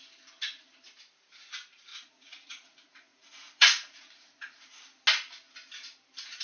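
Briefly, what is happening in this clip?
Light 3D-printed plastic wing parts being handled on a tabletop: scattered clicks and knocks.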